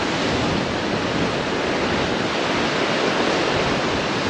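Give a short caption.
Steady rush of sea surf washing onto the rocky shore below, mixed with wind on the microphone.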